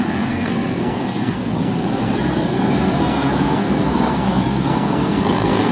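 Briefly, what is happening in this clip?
Racing kart engines running hard as several flat karts race on the track, a continuous buzzing drone that swells and eases as they pass.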